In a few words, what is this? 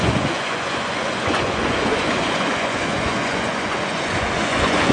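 lake waves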